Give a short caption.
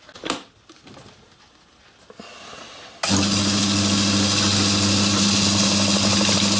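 Small belt-driven watchmaker's lathe and its electric motor running steadily with a hum.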